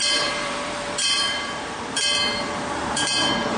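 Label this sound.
crossing bell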